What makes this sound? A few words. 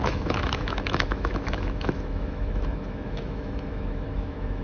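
plastic bag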